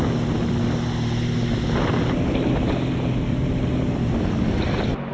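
Sea-Doo FishPro jet ski under way at steady speed: a steady engine hum under heavy wind buffeting on the microphone and water noise. Near the end the wind and water hiss cut off suddenly, leaving the engine hum.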